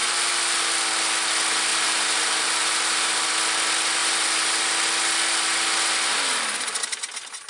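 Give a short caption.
Gas push mower being pull-started: several short pulls that sputter without catching.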